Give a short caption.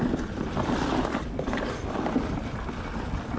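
Wind buffeting the microphone over the running noise and rattle of an electric mountain bike on a trail.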